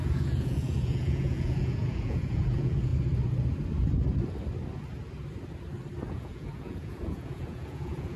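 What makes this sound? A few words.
engine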